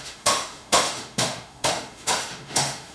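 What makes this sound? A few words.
knocking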